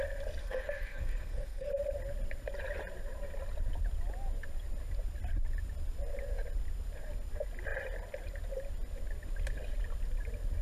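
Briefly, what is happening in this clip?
Muffled underwater water noise picked up by a camera below the surface: a steady low rumble with irregular, dull sloshing of moving water.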